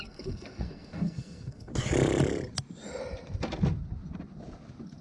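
A small bass flopping on an umbrella rig as it is swung out of the water: a short, loud noisy burst about two seconds in, with scattered knocks and clicks of the fish and the rig.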